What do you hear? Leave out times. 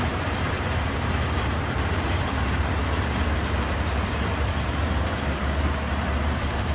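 Tracked tank styled as a WWII German Panther driving slowly, its engine running with a steady low rumble.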